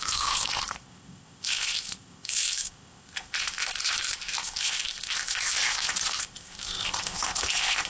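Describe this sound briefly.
Close handling sounds of lip gloss being repaired: applicator wands drawn out of their tubes, and a plastic piping bag of red lip product squeezed and kneaded between the fingers.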